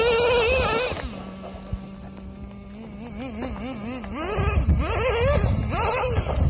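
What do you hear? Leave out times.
Traxxas Jato 3.3 nitro RC buggy's small two-stroke glow engine idling with a steady hum.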